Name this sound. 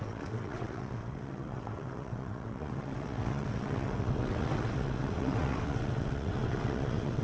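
cruise ship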